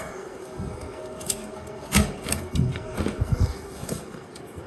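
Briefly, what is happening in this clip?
Scattered light clicks and taps.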